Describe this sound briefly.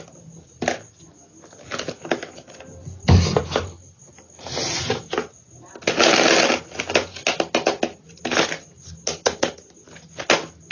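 Hands handling hard plastic Hello Kitty handbag-shaped toy cases: irregular taps and clicks on the plastic, with bursts of crinkling from the plastic film and card packaging. A faint steady high whine sits underneath.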